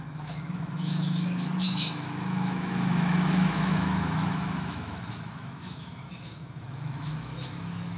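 Caged prenjak songbird, a small red-headed, grey-breasted bird, giving short sharp chirps: a few near the start, a loud cluster about one and a half seconds in, and more around five and a half to six and a half seconds in. A thin steady high tone runs throughout. Underneath, a low vehicle hum swells, is loudest around two and a half to three and a half seconds in, then fades.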